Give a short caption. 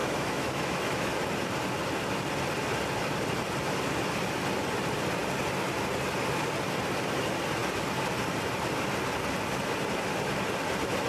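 Light propeller aircraft's piston engine running steadily.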